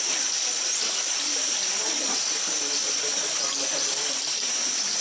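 Tropical forest ambience: a steady high-pitched insect drone over an even hiss, with faint low murmuring voices.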